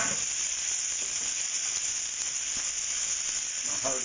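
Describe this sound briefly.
Diced chicken hitting very hot oil in a skillet and frying: a loud, steady sizzle that starts abruptly as the pieces go in, with a few light clicks through it.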